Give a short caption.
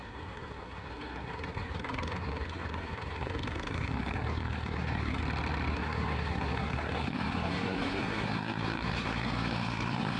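Massey Ferguson 240 tractor's three-cylinder diesel engine labouring to pull a heavily loaded sugarcane trolley.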